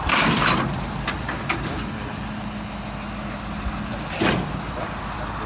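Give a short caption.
Pickup truck engine idling steadily, with several sharp knocks over it.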